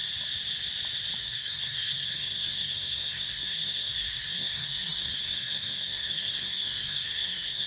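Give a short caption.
Loud, steady chorus of insects in the surrounding trees, a continuous high-pitched drone that never lets up.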